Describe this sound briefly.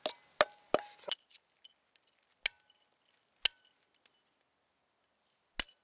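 Hammer striking a chisel held against a freshly cast bronze cannon, chipping off the remaining mould and casting burrs.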